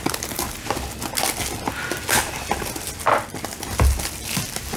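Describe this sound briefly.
Clear plastic shrink wrap being torn and peeled off a trading-card box by hand.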